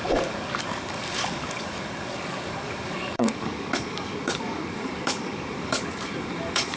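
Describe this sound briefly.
A stream trickles steadily while sharp knocks sound at irregular intervals, about ten in all.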